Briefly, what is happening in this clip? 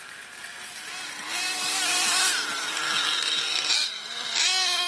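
Thunder Tiger ST-1 nitro RC truggy's small two-stroke engine running on track, its whine rising and falling again and again as the throttle is blipped and released through the corners.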